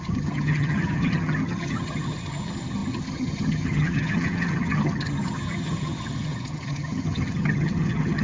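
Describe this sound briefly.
Scuba diver breathing through a regulator underwater.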